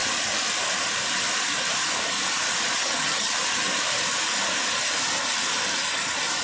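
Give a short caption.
Floodwater flowing over a path: a continuous, even rush of moving water that holds steady throughout.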